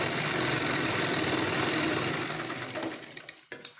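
Chauhan sewing machine running steadily as it stitches a seam in cloth, then slowing to a stop about two and a half to three and a half seconds in. A few short clicks come near the end as the stitching finishes.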